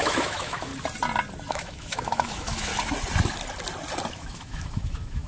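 Shallow water splashing and trickling as a person wades through it and plunges a hand in to grab a floating plastic bottle.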